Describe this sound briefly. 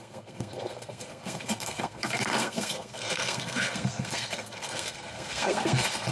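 Packing tape being ripped and peeled off a cardboard shipping box, with the cardboard scraping and rustling as the box is opened, in irregular bursts with a few louder rips.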